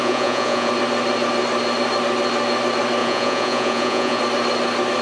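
Metal lathe running steadily with a constant whine from its motor and gearing while a tool turns a taper on the tip of a copper rod.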